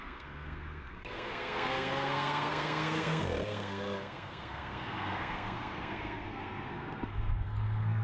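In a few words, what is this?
car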